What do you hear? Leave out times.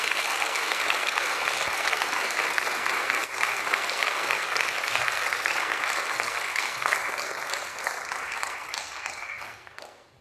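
Audience applauding after the last note.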